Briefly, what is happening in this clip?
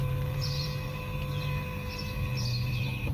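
Birds chirping in short, repeated falling calls over a low steady mechanical hum, which shifts level with a click a few times.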